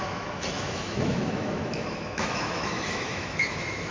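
Badminton rally: several sharp racket hits on the shuttlecock, one to two seconds apart, with a short shoe squeak on the court floor near the end.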